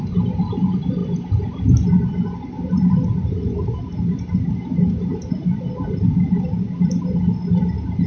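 Cabin noise of an airliner taxiing: a steady low rumble from the jet engines at taxi power and the wheels rolling over the taxiway, with a faint hum and a few small scattered clicks.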